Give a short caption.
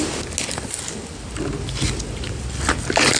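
Hands kneading, stretching and folding thick slime in a glass dish: irregular sticky clicks, pops and tearing crackles as the slime pulls apart and is pressed down.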